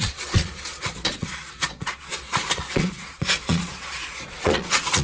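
Pipe lagging being handled and pushed onto pipework: irregular rubbing, creaking and light knocks, with one sharper knock about four and a half seconds in.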